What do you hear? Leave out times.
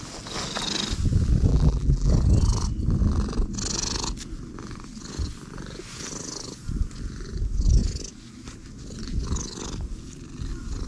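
Ginger-and-white stray cat purring as it is stroked, a low rumble that grows louder several times.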